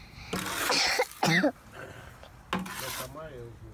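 A person coughing in a short, loud burst about a second in.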